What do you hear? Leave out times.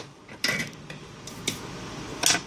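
Scattered small metallic clicks and taps as hand tools and fingers work on a mobile phone's circuit board and metal frame, over a steady background hiss.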